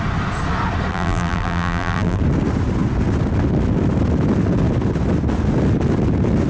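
Wind buffeting the microphone over the steady rumble of a car driving at speed. A higher hiss drops away about one and a half seconds in.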